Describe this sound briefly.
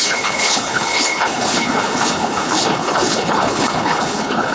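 Narrow-gauge C2-class steam locomotive working past close by, hauling small coaches.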